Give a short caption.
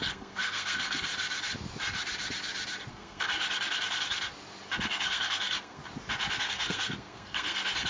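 A poppet valve being hand-lapped against its seat in a small air-cooled engine's cylinder head: a lapping stick spun back and forth grinds the abrasive paste between valve face and seat, making a gritty rasping.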